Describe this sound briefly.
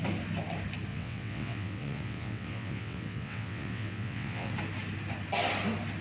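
Sparring with boxing gloves and padded body protectors: sharp slaps and thuds of strikes landing at irregular moments.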